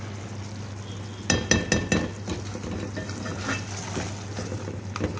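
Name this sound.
cooking pot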